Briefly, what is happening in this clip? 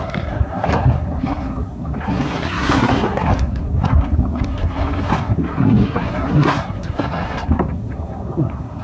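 Bare feet wading and splashing through shallow water and wet mud, with louder splashes in several separate surges, over a low steady hum.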